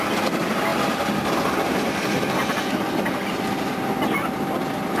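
Steady engine and road noise heard inside the cabin of a moving bus.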